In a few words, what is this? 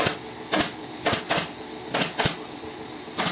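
staple gun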